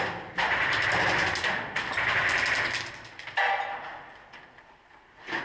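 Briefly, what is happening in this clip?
Airsoft rifle firing on full auto in several rapid rattling bursts.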